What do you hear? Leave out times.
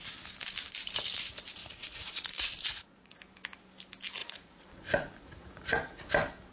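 Kitchen knife chopping garlic cloves on a wooden cutting board.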